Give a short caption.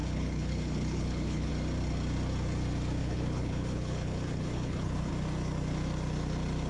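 Woodland Mills portable band sawmill's gas engine running under load as the band blade cuts through a small cherry log.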